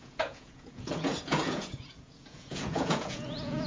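A few sharp clinks and knocks in small clusters, then a fly starts buzzing about two and a half seconds in, a steady drone with a wavering whine.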